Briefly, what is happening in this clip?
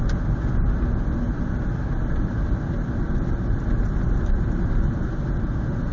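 Steady road and engine noise heard inside a moving car, a dense low rumble of tyres on the road with a few short thumps.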